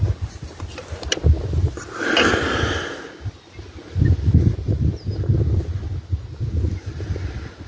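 Wind rumbling on the microphone in uneven gusts, with a person's breath close to the microphone between about one and a half and two and a half seconds in.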